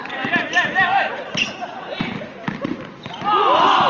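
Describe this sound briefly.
Basketball bouncing on a hard outdoor court, repeated thuds throughout.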